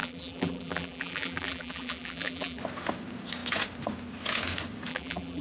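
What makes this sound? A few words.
clatter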